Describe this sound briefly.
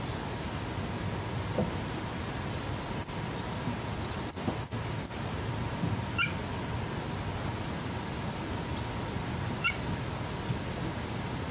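Bird chirps: about a dozen short, high-pitched calls, scattered irregularly, over faint background hiss.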